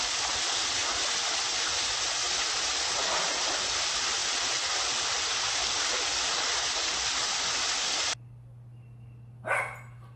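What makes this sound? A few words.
rushing water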